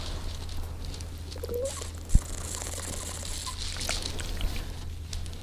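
Small plastic clicks and handling sounds from a Cirkul flavor-cartridge water bottle, then sips and swallows drunk through its spout. There is a soft knock about two seconds in.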